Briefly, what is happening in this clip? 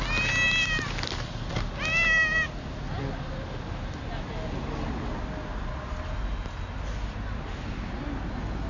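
Stray cats meowing.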